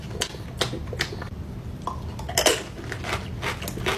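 Metal spoon clicking and scraping against an ice cream cup while eating, a string of short clicks with the loudest cluster about two and a half seconds in, over a low steady hum.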